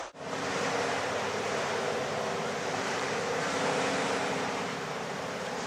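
The sound cuts off abruptly a fraction of a second in. After that comes steady seashore ambience: an even wash of wind and water noise with a faint, steady low hum underneath.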